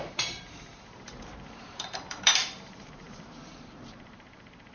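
Sharp metal-on-metal clinks as a BMW M52 engine's single-VANOS unit is worked over its studs against the cylinder head to engage the cam sprocket. There are two clinks near the start, then a small cluster about two seconds in, with the loudest at about two and a half seconds.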